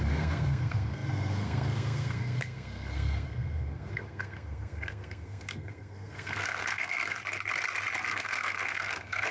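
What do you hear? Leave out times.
Hollow plastic toy fruit and vegetable pieces clicking and knocking together as they are picked up and put into a plastic basket, over a steady low hum.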